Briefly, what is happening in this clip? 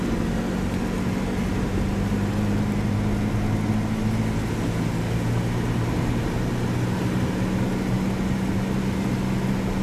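A road vehicle's engine running steadily with road noise, heard from inside the cabin while driving.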